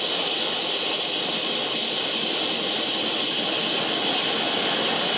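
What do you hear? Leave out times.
A 5-inch gauge GWR 14XX live-steam model locomotive blowing off steam: a loud, steady hiss that starts suddenly and keeps on. Water is thrown out with the steam and spatters the engine, the sign of the boiler priming.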